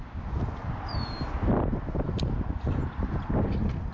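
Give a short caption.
Gusty wind rumbling on a body-worn camera's microphone, uneven and loud throughout.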